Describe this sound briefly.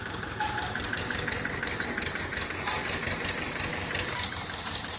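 Tractor diesel engine running steadily at idle, with an even low pulse and a hiss over it.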